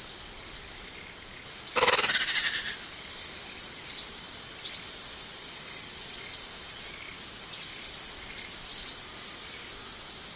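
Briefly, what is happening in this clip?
Outdoor nature ambience.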